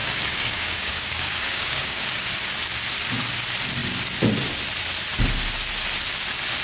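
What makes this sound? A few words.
frying meat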